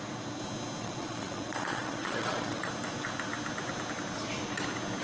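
Table tennis ball clicking off bats and the table in the last strokes of a rally, then a ball bouncing to rest in a quickening patter of small clicks, with one more click near the end.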